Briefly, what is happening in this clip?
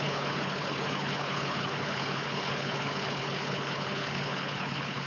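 Steady background traffic noise with a low constant engine-like hum, unchanging throughout with no distinct events.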